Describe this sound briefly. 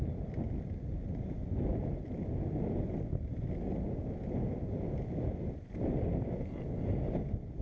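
Skateboard wheels rolling over brick pavers: a steady, coarse rumble, with wind buffeting the microphone.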